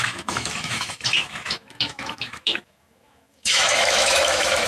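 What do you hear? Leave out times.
Chicken pakoras deep-frying in hot oil in a kadai.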